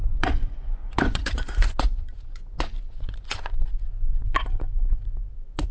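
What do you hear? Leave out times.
A hatchet splitting kindling on a wooden chopping block.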